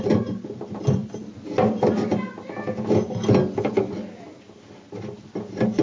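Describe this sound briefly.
Close handling clatter of a Waste King garbage disposal's metal mounting ring and rubber gasket being fitted by hand: many short clicks, knocks and rubbing sounds, with voices in the background.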